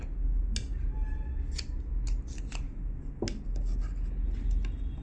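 A steel blade snipping and scraping at sewing thread tangled round the shaft of a Usha Power sewing-machine motor: a dozen or so sharp, irregular clicks, over a steady low hum.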